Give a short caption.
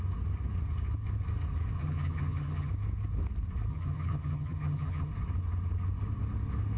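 Engine of a tractor/truck pulling vehicle running hard at full throttle, loud and steady, heard from a camera mounted on its body.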